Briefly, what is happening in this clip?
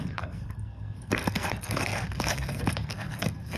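Plastic pet-food packet crinkling and rustling as it is handled, in irregular small crackles.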